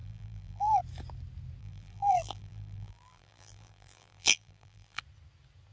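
Two short, arching squeaks from a young macaque, about a second and a half apart, over a low rumble that stops a little after the second squeak. A sharp click follows about four seconds in.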